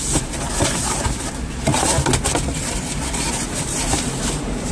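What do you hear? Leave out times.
Cardboard product box being handled and opened by hand: scattered light taps, scrapes and clicks as the flaps are folded back from a foam insert.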